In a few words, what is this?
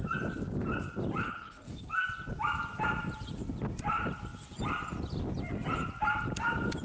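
dog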